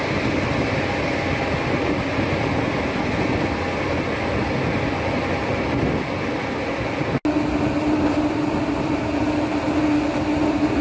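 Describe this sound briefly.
Steady engine drone heard aboard a river ferry.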